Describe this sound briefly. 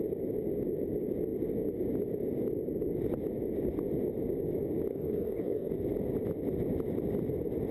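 A car on the move, heard as a steady, muffled rush of wind, road and engine noise picked up by a camera mounted outside on the bonnet.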